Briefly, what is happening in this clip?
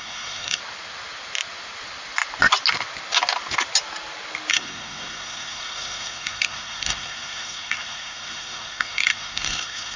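Metal spoon clicking and scraping against a plastic dye jar and the bound shirt as powdered dye is scooped out and tapped onto the fabric: scattered short clicks, a few coming in quick clusters.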